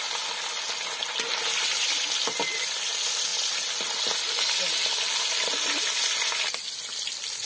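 Batter-coated fish pieces deep-frying in very hot ghee in a large aluminium pot: a steady bubbling sizzle. The pieces are stirred with a slotted metal skimmer, and the hiss softens a little near the end.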